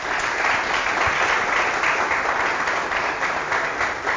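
Audience applauding, a dense, steady sound of many hands clapping.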